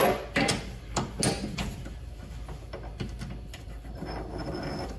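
Several sharp metal clinks and knocks in the first second and a half, then quieter rattling and scraping as a chuck key is worked in the three-jaw chuck of a Vevor mini lathe to loosen the jaws.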